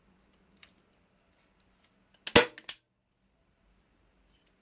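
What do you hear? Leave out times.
Manual staple gun firing staples through twine into a wooden backing.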